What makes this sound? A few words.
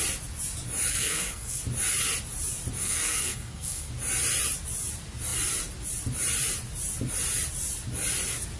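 marker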